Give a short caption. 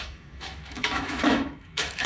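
Handling noise from a small output transformer and its leads being moved about and set down on a bare metal amp chassis: several separate sharp knocks and clicks.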